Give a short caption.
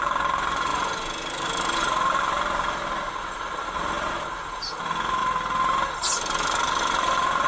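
Go-kart running laps on an indoor track, heard from on board: a steady motor drone that rises and falls in pitch with the throttle. Several short tyre squeals come through the corners.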